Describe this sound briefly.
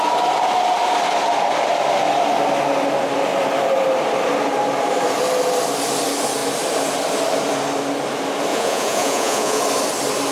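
JR East E4 series Max double-deck Shinkansen with a coupled E3 series Tsubasa train running into a station platform.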